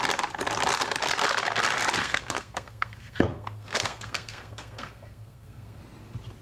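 Metallic anti-static bag crinkling loudly for a couple of seconds as a graphics card is pulled out of it, then a few scattered crackles and a single knock.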